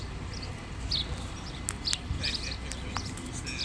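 Small birds chirping, a scatter of short high chirps, over a steady low rumble of bus engines running.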